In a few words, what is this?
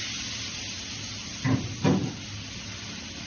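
food dish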